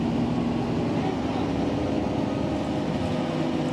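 Tokyu city bus running through city streets, heard from inside the cabin: a steady engine and road drone with a low, even hum.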